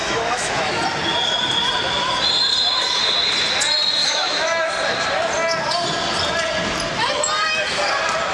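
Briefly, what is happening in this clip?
Basketball game on a hardwood court: the ball bouncing and players moving, with shouted calls from players and onlookers, echoing in a large hall. Several brief high-pitched squeals sound during play.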